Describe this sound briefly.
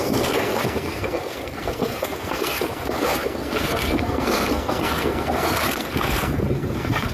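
Wind buffeting the microphone over small waves lapping at a stony shoreline.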